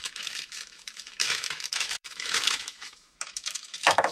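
Plastic parts bag crinkling and rustling as it is handled, in irregular bursts, with the loudest rustle about four seconds in.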